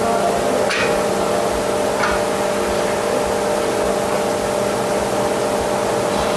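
A few light clicks and taps as a phone's front glass with OCA film is pressed into a metal alignment mold, the sharpest about half a second in. Under them runs a steady electrical hum.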